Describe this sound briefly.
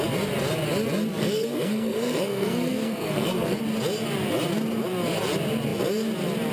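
A row of youth motocross minibikes revving at the starting gate, many engines rising and falling in pitch over one another without a break.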